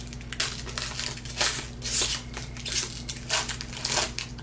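Foil wrapper of a Topps football card pack being torn open and crinkled by hand: a run of irregular crackling rustles.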